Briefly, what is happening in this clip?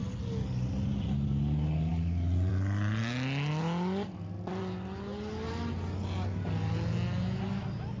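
A car engine accelerating hard.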